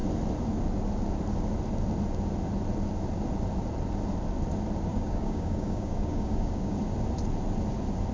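Steady low rumble of a car's engine and tyres on the road while driving, heard inside the cabin.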